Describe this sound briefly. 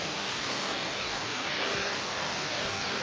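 Steady, even hiss of background noise on an outdoor nest camera's microphone, with a few faint clicks from handling at the nest.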